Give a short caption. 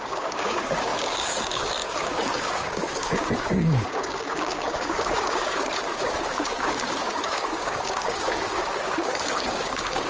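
Shallow, fast river riffle rushing steadily around the angler's legs.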